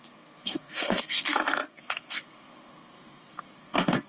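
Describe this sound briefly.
A trading card box and pack being opened and handled: irregular crinkling of the pack wrapper, cardboard rubbing and clicking, and cards sliding against each other, in short uneven bursts.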